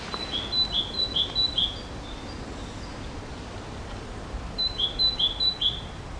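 A songbird singing two short phrases, each a run of about four repeated two-note figures, a high note then a lower one, with a pause of a few seconds between them.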